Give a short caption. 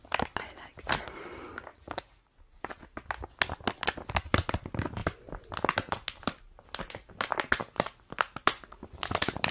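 Close-miked crinkling and crackling of a crinkly material being handled: dense, irregular sharp crackles with a few brief pauses.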